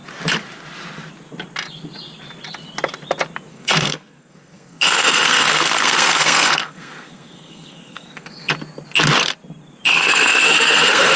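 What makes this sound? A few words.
impact wrench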